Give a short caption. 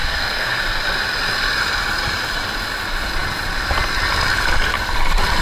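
Street ambience picked up by a handheld action camera while walking: a steady low rumble of wind and distant traffic on the microphone.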